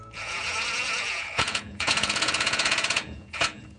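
Cordless 18V impact driver running a socket on a solar-panel clamp bolt: a steady whir for over a second, then a run of rapid, even hammering as the bolt snugs down, and a couple of short bursts near the end.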